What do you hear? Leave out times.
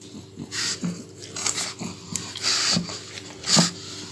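Adult pug snuffling and snorting in short, irregular bursts.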